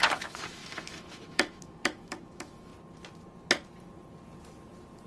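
A sheet of drawing paper rustles as it is handled at the start. A few sharp, irregular clicks and taps follow, the loudest about one and a half seconds in and near the middle.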